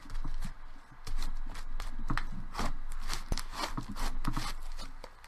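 Thick yellow slime being squished and kneaded by hand, giving a quick irregular run of wet clicks and pops that quieten about four and a half seconds in.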